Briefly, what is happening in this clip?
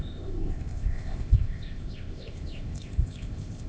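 Pigeons flying in and landing on a concrete rooftop.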